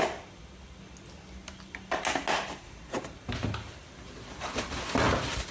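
Light knocks and clicks of things being handled and set down on a kitchen counter, scattered and irregular, the sharpest about two and a half seconds in.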